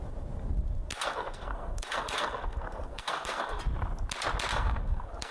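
Ruger Model 3600 .22 caliber double-action semi-automatic pistol fired rapidly: more than a dozen sharp shots begin about a second in, some coming in quick pairs (double taps). Wind rumbles low on the microphone throughout.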